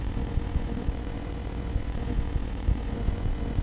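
A steady low hum runs under the recording, with faint, irregular clicks scattered through it.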